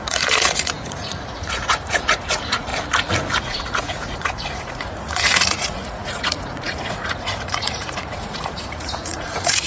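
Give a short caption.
Giant panda biting and chewing a fresh bamboo shoot: a run of irregular crisp crunches and snaps, with a handful of louder bites spread through.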